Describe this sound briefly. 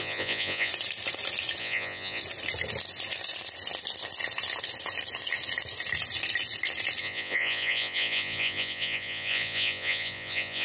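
Green chilies with mustard and cumin seeds frying in hot oil in an electric kettle: a steady high sizzle dotted with many small crackling pops.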